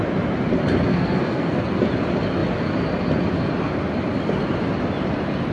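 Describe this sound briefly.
Steady street traffic noise with a tram passing, a continuous wash of road and rail sound.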